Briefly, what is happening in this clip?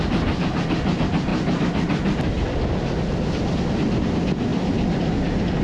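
Steam locomotive Wightwick Hall, a GWR Modified Hall 4-6-0, working its train with fast, even exhaust beats, heard from close behind its tender.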